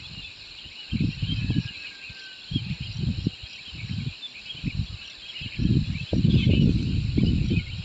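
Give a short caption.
Steady high chorus of insects chirring in the evening.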